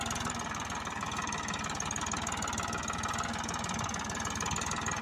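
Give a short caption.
Massey Ferguson 241 DI tractor's three-cylinder diesel engine running under load while it pulls a heavily loaded sugarcane trolley across soft field ground.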